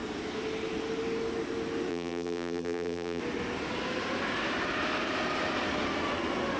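Boeing 777-300 airliner's Rolls-Royce Trent turbofans whining steadily as it taxis, the whine edging up in pitch and a higher whine joining in the second half as the sound grows louder.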